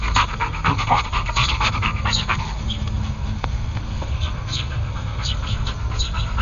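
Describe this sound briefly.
A dog panting rapidly while it mouths a rubber ball, over a steady low rumble.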